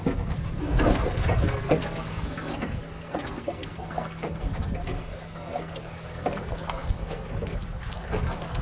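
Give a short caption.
Lake water lapping and splashing against the hull of an aluminum jon boat under way, over a steady low motor hum.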